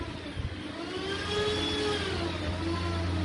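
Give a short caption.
A motor running with a steady low hum.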